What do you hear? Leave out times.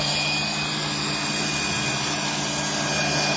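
Miele vacuum cleaner running steadily while its floor head is pushed over a hard floor, sucking up scattered plant clippings, with the head rubbing along the floor.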